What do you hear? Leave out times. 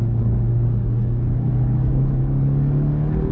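A 2019 VW Golf 7 GTI TCR's turbocharged four-cylinder engine with DSG gearbox, heard from inside the cabin at speed. Its pitch falls and rises with the throttle and gear changes.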